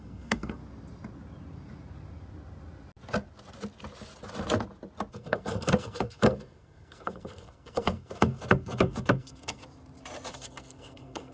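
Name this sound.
handling noise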